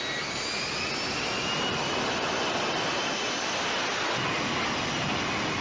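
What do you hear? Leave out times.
F-35B Lightning II jet engines running at high power: a loud, steady rushing roar with high whining tones.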